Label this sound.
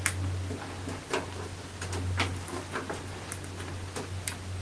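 ticking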